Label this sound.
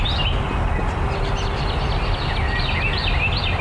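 birds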